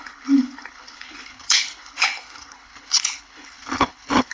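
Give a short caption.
Close-miked eating sounds of a person chewing pounded yam fufu dipped in okra stew.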